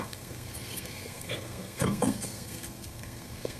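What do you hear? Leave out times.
Small metal parts and hand tools clinking, tapping and scraping while the flywheel and ignition parts of a Remington SL-11 A chainsaw are refitted by hand.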